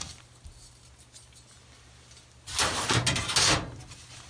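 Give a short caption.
Sheet metal scraping, rattling and clanking as a gas furnace's heat exchanger assembly is handled and slid out of the furnace cabinet.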